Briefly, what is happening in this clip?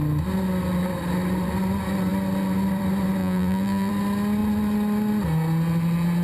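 Rotax DD2 kart's 125 cc two-stroke single-cylinder engine at racing speed, heard from on board.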